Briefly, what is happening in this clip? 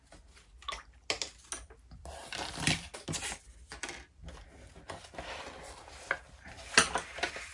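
Paper and art supplies being handled on a desk: rustling and sliding of watercolour paper and a spiral sketchbook, with irregular light knocks as items are picked up and set down.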